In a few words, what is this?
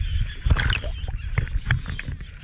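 water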